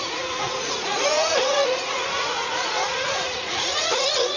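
Small two-stroke nitro engines of several 1/8-scale RC truggies whining at high revs, rising and falling in pitch as the cars race past. The whine is loudest about a second in and again near the end.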